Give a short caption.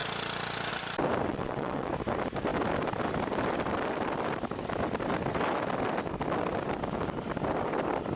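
A moving vehicle's steady engine and road noise, loud throughout.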